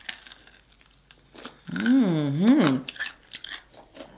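Close-miked biting and chewing of fried chicken, with short crunches throughout. About two seconds in comes a closed-mouth "mm-mm" hum that rises and falls twice, lasting about a second: the loudest sound.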